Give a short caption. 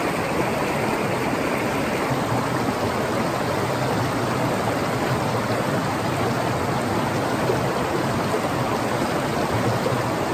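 Rushing water of a small mountain creek tumbling over rocks and riffles, running high with snowmelt: a steady, even hiss.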